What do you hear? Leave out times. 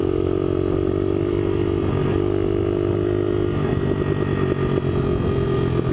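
Dual-sport motorcycle engine running under way, heard close from the rider's own bike.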